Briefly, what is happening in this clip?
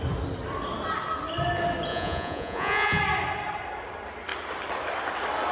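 Indoor volleyball rally in a gym: a series of thuds from the ball being struck and from players' feet, with sneakers squeaking on the hardwood floor. Players shout during the play.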